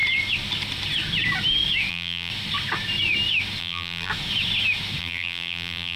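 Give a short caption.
Silkie chicks peeping.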